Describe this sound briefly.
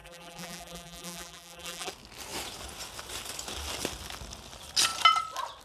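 Rustling and crumpling as a coal fire is being lit.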